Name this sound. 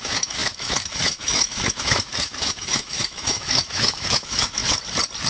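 bottle caps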